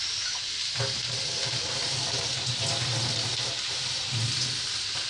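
Chopped onions, green chillies, garlic and ginger sautéing in hot oil in a steel kadai, a steady frying sizzle with a few faint ticks.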